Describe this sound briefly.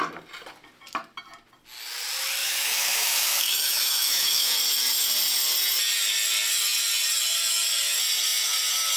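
A few knocks as a Damascus steel hatchet head is handled and clamped in a vise.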